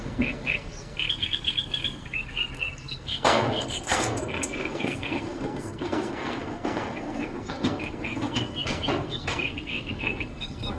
Wyspa Sobieszewska, Gdańsk, Poland - Most i peak 2
Dźwięki mostu i ptaków. rec Rafał Kołacki